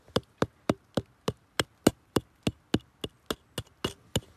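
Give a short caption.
Rock pick tapping and chipping at crumbly volcanic tuff to work an augite crystal loose: a few light scattered taps.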